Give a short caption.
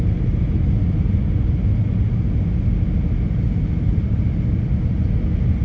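Steady cabin noise inside an easyJet Airbus A320 on approach: low rumble of the jet engines and airflow past the fuselage, with a faint high hum above it.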